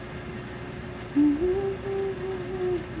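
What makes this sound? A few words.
humming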